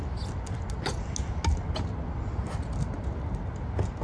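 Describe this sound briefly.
Sharp clicks and knocks as a long-handled razor knife is worked through a windshield's urethane bead from inside the car.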